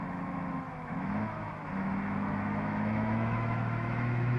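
Scania-Vabis LA82 six-wheel-drive army truck's engine running under load, its note dipping about a second in and then climbing slowly and getting louder as it pulls in a low terrain gear.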